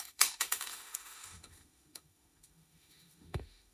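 Handling noise on a stereo microscope: a quick run of sharp clicks and light knocks in the first second, a few faint ticks, then a single dull thump about three and a half seconds in.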